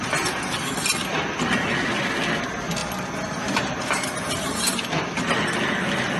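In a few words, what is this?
hanger-making machine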